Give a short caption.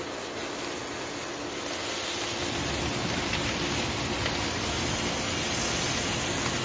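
Marinated chicken sizzling on a charcoal grill.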